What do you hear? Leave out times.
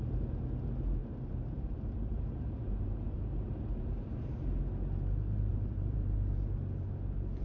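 Road noise inside a moving car on a highway: a steady low rumble.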